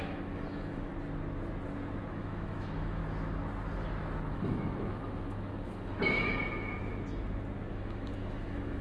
Berlin, Sybelstreet, construction - berlin, sybelstreet, construction
Outside on the street. The sound of a bigger house construction on a cold winter morning.
soundmap d - social ambiences and topographic field recordings
Berlin, Germany, 7 February